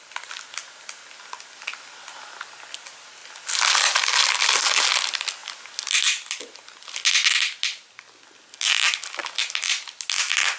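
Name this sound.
bubble wrap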